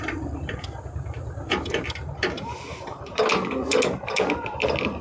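Scattered mechanical clicks and knocks from a tractor's controls being handled in the driver's seat, with no clear engine running.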